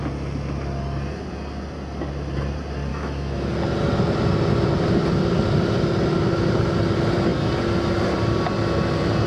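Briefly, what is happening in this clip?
Komatsu PC130 hydraulic excavator's diesel engine running while it works.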